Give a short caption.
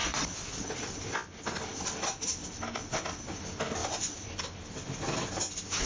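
Small Phillips #00 screwdriver backing the screws out of a 2012 MacBook Pro's aluminium bottom cover: a long run of small, irregular metal clicks and ticks.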